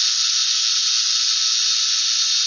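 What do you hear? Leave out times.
Metal lathe turning an aluminium billet: the cutting tool takes a light cut of about a millimetre with a loud, steady hiss.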